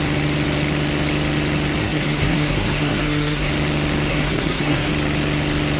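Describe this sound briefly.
Hiller helicopter's engine and main rotor running steadily, heard close beside the engine bay as a loud, even hum that does not change in pitch.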